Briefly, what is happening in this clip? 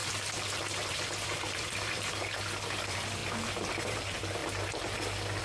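Slices of raw potato frying in plenty of hot olive oil in a frying pan.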